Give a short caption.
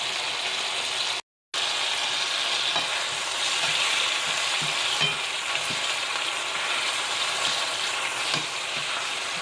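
Seasoned chicken legs sizzling as they fry in oil in a skillet, with a few sharp clicks of tongs against the pan as the pieces are turned.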